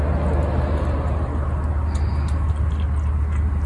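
A tabby cat chewing and licking up dry food off a wooden deck, over a steady low hum.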